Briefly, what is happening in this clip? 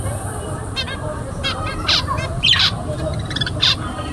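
Caged budgerigars chirping.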